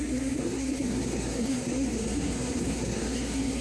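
A steady low mechanical hum, like a motor or engine running, with faint, evenly repeating insect chirps high above it.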